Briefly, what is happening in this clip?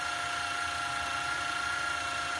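Corded Modern-brand electric drill converted to run on an 18-volt Makita battery, drilling a 5 mm hole through a metal plate.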